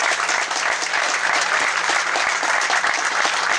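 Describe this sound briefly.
A crowd applauding: dense, steady hand clapping.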